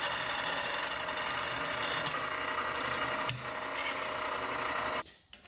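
Drill press running, its bit drilling 3/32-inch pin holes through a forged tool-steel knife tang that has been spheroidized so the bit can get through. A single click sounds about three seconds in, and the sound cuts off suddenly near the end.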